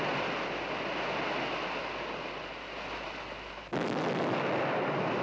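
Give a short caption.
Repeated bursts of machine-gun fire, each starting abruptly.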